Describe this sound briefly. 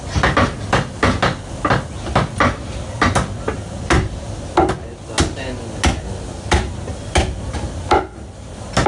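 Heavy meat cleaver chopping through goat carcass, meat and bone, onto a thick round wooden chopping block.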